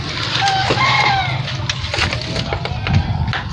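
A chicken clucking a few times, its short calls strongest about a second in, with scattered sharp clicks and knocks, the sharpest near the end.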